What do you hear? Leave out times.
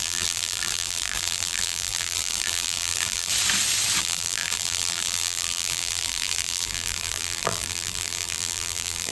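Food sizzling as it fries in a pan.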